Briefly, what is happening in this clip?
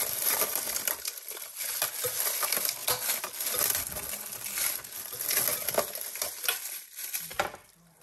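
Clear plastic wrap being stretched and pressed over the rim of a glass bowl.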